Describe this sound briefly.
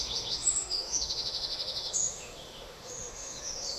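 Dawn chorus: several songbirds singing over one another.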